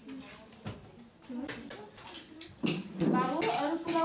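Metal spoons clinking and scraping on stainless steel plates as people eat, with voices talking over it in the second half.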